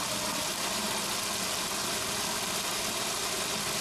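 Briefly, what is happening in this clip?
Sink faucet opened a quarter turn, running a steady thin stream that splashes into the basin over a hand-held probe.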